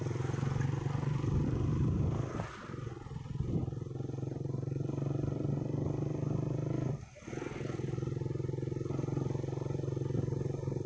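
Vehicle engine running steadily on the move, with a short drop in level about six and a half seconds in.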